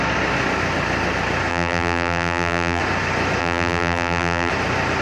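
Mazda truck-mounted crane's engine running steadily as a low, even hum while the crane lifts a heavy load.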